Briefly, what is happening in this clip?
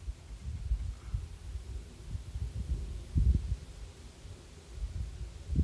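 Wind buffeting the microphone: low, uneven rumbling that swells and fades, with a few stronger gusts.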